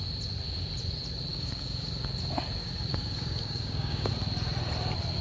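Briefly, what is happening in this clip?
Evening insect chorus: a steady, high-pitched drone that does not change, over a low rumble, with scattered short clicks and taps.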